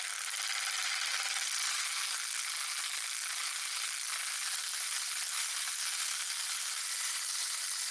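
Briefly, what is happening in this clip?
Avid Power 12V cordless 3/8" ratchet wrench running with no load, its small motor and gear head whirring with a light rattle at a slow, trigger-controlled speed.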